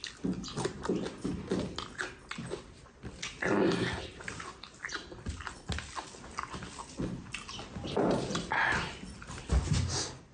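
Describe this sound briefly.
Close-miked eating: a person chewing mouthfuls of rice and egg curry eaten by hand, with wet smacking and squelching mouth sounds. It comes in irregular bursts, several of them louder.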